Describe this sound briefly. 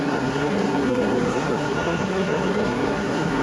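Steady mechanical running noise with a constant hum, a machine at work.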